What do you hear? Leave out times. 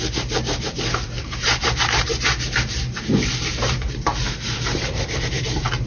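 Quick, repeated rubbing strokes of dust being wiped off a Mallory electric fan's motor cover.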